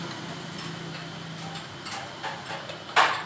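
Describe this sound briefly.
Workshop handling noises at a motorcycle on the bench.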